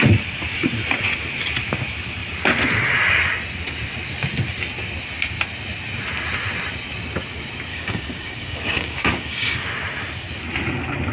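Wood fire burning under bamboo tubes of rice and chicken cooking in the flames: a steady high hiss with scattered crackles. A few sharp knocks as the tubes are handled and turned, the loudest right at the start, others about two and a half and nine seconds in. The high hiss drops away shortly before the end.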